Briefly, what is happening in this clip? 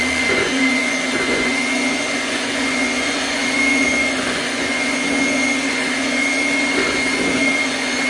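Electric mixer switched on.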